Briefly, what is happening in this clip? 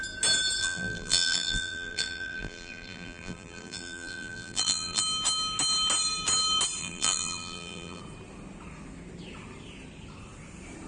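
Hanging metal Hindu temple bells rung by hand.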